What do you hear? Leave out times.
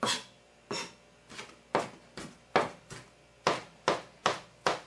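Chef's knife chopping spinach, sun-dried tomatoes and olives on a plastic cutting board.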